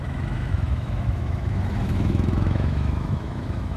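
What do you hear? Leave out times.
Motorcycle engine running as it rides along a street.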